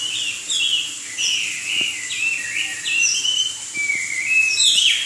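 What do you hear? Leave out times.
Male Chinese hwamei (Garrulax canorus) singing a long, rapid run of varied whistled phrases, with notes sliding up and down and breaking only briefly.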